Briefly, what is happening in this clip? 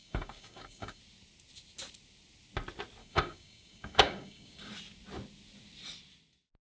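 Soft, scattered taps and clicks of raw cookie dough rounds being set down on a silicone baking mat in a metal baking tray.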